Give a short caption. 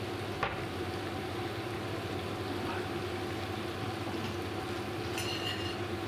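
Stir fry sizzling steadily in a frying pan on the hob, over a steady hum.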